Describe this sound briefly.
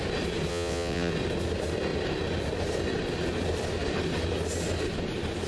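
Crude oil tank cars of a freight train rolling past close by: a steady rumble of steel wheels on rail, with irregular clicks and clacks over it.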